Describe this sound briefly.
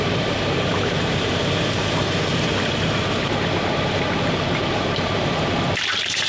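Battered pollock deep-frying in a saucepan of hot oil, a steady bubbling hiss.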